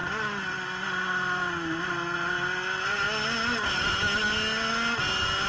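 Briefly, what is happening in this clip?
Superkart's twin-cylinder two-stroke engine at high revs, heard onboard: the pitch climbs and drops at each upshift several times.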